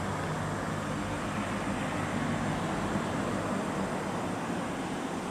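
Norfolk Southern diesel-electric locomotive running at low speed as it approaches, its engine a steady low drone.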